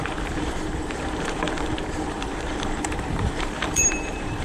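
Mountain bike riding a forest trail: steady tyre and ground noise with scattered clicks and rattles from the bike, and one sharp, briefly ringing high ping about four seconds in.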